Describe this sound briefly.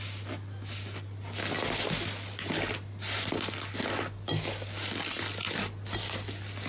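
Hands squeezing and kneading slime, giving dense, rapid crackling and squishy popping.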